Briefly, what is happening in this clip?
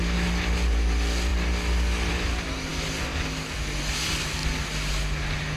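Outboard motor pushing an open fishing boat through surf, its engine speed dropping and rising several times as the throttle is eased and opened. Water spray and wind rumble run beneath it.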